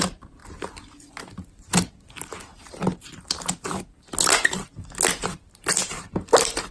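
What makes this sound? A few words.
slime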